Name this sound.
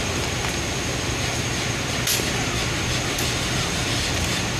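rifle drill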